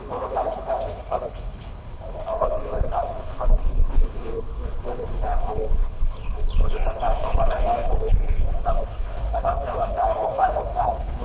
Tambon Hang Dong, Amphoe Hot, Chang Wat Chiang Mai, Thailand - Fahrender Händler Chom Thong bei Puh Anna
A pedler driving by in some distance from Puh Annas guesthouse, resonating nicely in the natural sounds of the surrounding.